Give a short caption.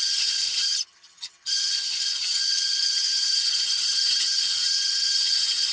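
Wood lathe spinning a vase blank while a turning tool cuts along it: a steady hiss with a thin high whine.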